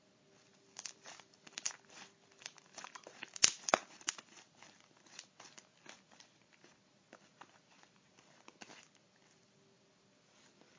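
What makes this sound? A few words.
slime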